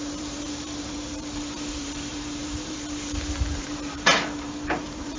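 Chicken wings sizzling on a hot gas grill, a steady hiss, with two sharp clacks of metal tongs against the grill about three and a half and four and a half seconds in.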